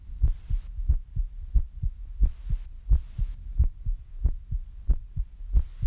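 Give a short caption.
A human heartbeat recorded close up: a steady run of low, dull thumps, the heart slowing as it recovers from exercise.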